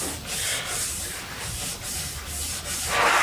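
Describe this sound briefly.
Hand sanding of wood.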